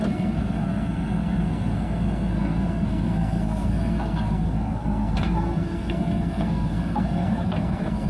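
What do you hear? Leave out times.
JCB backhoe loader's diesel engine running steadily under load as the backhoe arm digs and drags loose soil, with scattered clanks and knocks from the bucket and boom.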